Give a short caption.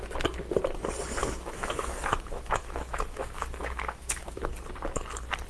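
Close-miked chewing of abalone and thick cream-sauce noodles: a dense, irregular run of small mouth clicks and smacks, over a steady low hum.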